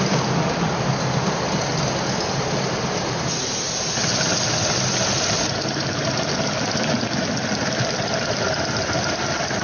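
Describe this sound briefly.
Two live-steam gauge 1 Aster BR 86 tank locomotives running together, their steam hissing over the rumble of the wheels on the track.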